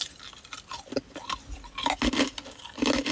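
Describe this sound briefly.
Chunks of hard ice crunching between teeth as they are bitten and chewed.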